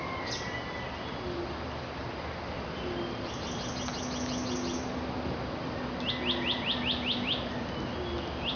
水上巷, 桃米里 Puli Township - early morning
Morning in the mountains, Bird sounds, Traffic Sound, raindrop
Zoom H2n MS+XY
21 April 2016